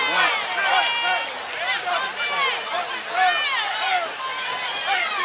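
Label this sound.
crowd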